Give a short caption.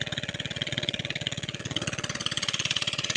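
Two-wheel hand tractor engine running with a steady, rapid pulsing beat.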